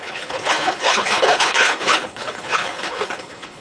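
Inflated latex modelling balloons (260 size) squeaking and rubbing against each other as they are twisted and the clear handle balloon is pushed in between the pinched bubbles of the mug. The squeaks come thick and irregular, then die away near the end.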